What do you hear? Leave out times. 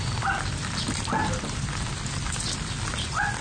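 Water from a garden hose splashing and running over a car windshield as the glass is rinsed.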